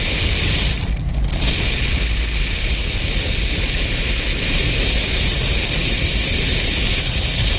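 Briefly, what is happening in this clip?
Steady wind noise rushing over a helmet-mounted GoPro at road speed on a Kawasaki Versys 650 motorcycle.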